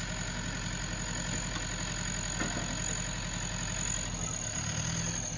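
Off-road vehicle's engine idling steadily, its note changing about four and a half seconds in.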